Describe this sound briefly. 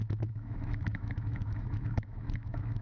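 Cyclocross bike ridden over rough grass and a dirt path, heard through a camera mounted on the bike: a steady low rumble with frequent knocks and rattles from the bumps.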